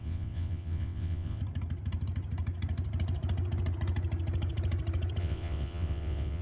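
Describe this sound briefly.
1999 Harley-Davidson FXSTB Night Train's air-cooled V-twin, breathing through a Mikuni HSR carburettor and genuine Harley option mufflers, running steadily with a low, even exhaust pulse.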